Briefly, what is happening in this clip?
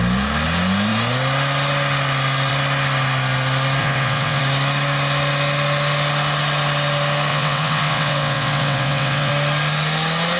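Dodge Caliber SRT-4's turbocharged 2.4-litre four-cylinder held at high revs during a burnout, the front tyres spinning and squealing on the asphalt.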